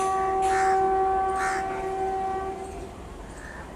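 WAP4 electric locomotive's air horn: one long steady blast that stops about three seconds in.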